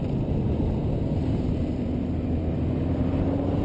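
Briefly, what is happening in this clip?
Yamaha Diversion's air-cooled inline-four running at a steady cruise, heard under heavy wind noise on a helmet-mounted camera; the engine note drifts slightly up and down.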